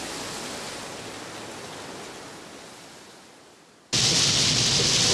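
Gusty tropical-storm wind rushing, fading away over about four seconds, then cutting suddenly to loud heavy rain and wind noise.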